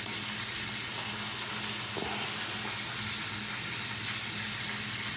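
Steady sizzle of a ribeye steak frying in a pan, over a low steady hum. A faint click comes about half a second in.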